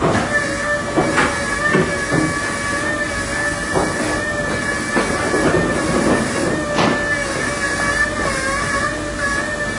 madrid, Calle de Isaac Peral, dentist
Madrid, Spain